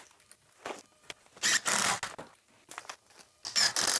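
A few brief rustles and scrapes of handling, loudest about two seconds in: a 2x4 block and paper-faced fibreglass insulation being shifted against wooden wall studs.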